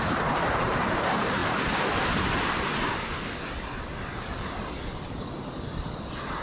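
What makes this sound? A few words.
ocean surf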